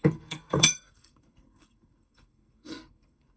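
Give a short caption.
Close-up eating sounds of extra-spicy noodles.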